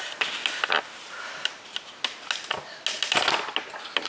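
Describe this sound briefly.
Breathy sniffles and sharp breaths from a person in pain after eating very spicy food, broken by many small clicks and knocks.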